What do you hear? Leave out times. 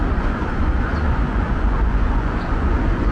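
City street traffic: a steady rumble of cars and buses passing.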